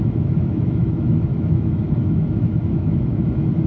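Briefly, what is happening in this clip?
Steady cabin noise inside a Boeing 777-200 in flight: the drone of its turbofan engines and rushing airflow, with faint steady tones running through it.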